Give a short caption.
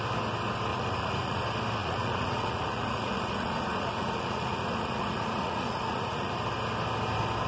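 A steady engine hum at an even pitch with no change in speed.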